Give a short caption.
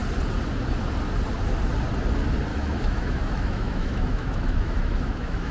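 Steady city road traffic noise with a strong low rumble.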